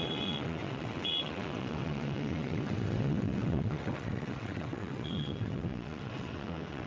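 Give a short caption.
Steady road and wind noise from a moving vehicle travelling along a busy road, with passing traffic. Short high-pitched beeps sound over it.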